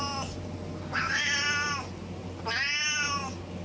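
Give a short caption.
Siamese cat meowing over and over.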